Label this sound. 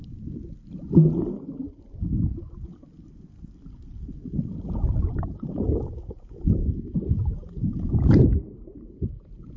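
underwater water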